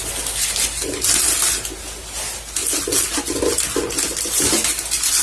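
Rustling and crinkling of packaged bandages being handled and pushed onto the shelf of a small first-aid cabinet made from a fire extinguisher, in irregular bursts with light knocks.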